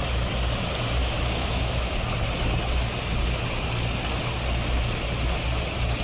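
Steady rushing noise of the flooded Godavari river's fast muddy current, with a low rumble underneath.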